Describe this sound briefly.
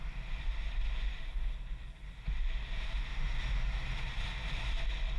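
A mountain bike descending a rough dirt and rock downhill trail at speed: heavy wind buffeting on the microphone, tyres rolling and skittering over the ground, and a few sharp knocks as the bike hits bumps.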